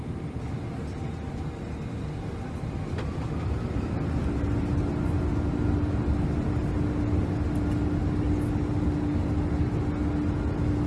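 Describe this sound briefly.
The Boeing 747-436's four Rolls-Royce RB211 jet engines heard from inside the passenger cabin.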